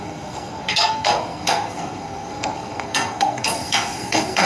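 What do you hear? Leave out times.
MIG welder tack-welding small steel parts.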